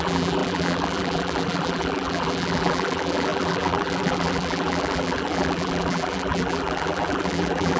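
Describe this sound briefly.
Ocean surf breaking on a beach, a steady even wash of waves, with some wind.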